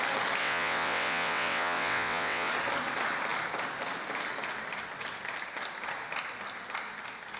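Audience applauding, steady at first and then slowly dying away over the last few seconds.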